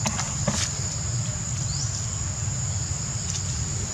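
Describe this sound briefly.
Steady high-pitched insect drone over a low rumble, with scattered short chirps and a few faint clicks.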